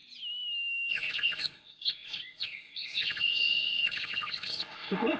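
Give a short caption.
Painted clay bird whistle blown in warbling, bird-like phrases: a high whistle broken by fast trills, two long phrases with short chirps before them.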